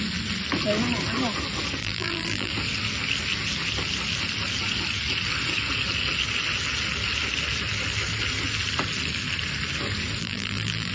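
Oil frying hard in a shallow pan, a steady crackling sizzle, while a wooden spatula stirs through it. There is one sharp knock about half a second in.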